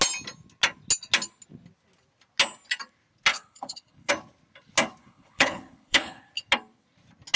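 Ratchet wrench and hand tools clicking and clanking on steel in sharp, irregular strokes, a few a second, as the U-bolts of a truck's new front leaf spring are tightened.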